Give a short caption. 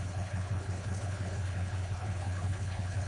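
Chevrolet V8 in a 1966 Chevelle idling steadily, with an even low rumble.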